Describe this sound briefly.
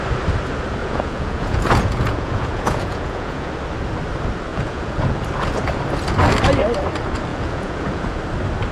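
Honda 125 motorcycle's single-cylinder engine running as it rides a rough track, under an uneven rumble of wind on the microphone, with a few brief knocks.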